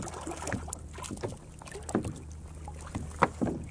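Small herring and tiny mackerel on a herring rig, flapping and knocking against the kayak as the string of fish is lifted aboard: scattered light taps, with a quick cluster of sharper knocks near the end.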